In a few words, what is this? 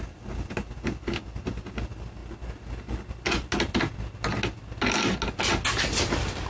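nut and bolt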